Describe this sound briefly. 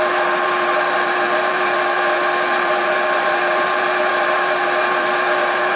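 Wood lathe running at a steady speed, its motor giving an even whine made of several steady tones.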